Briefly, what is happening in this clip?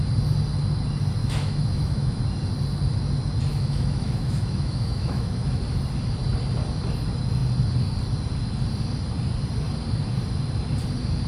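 Crickets chirring steadily as a continuous high drone over a low steady hum.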